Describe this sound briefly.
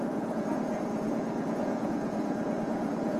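Stationary electric commuter train humming steadily at the platform, a mechanical whine made of several steady tones that holds an even level throughout.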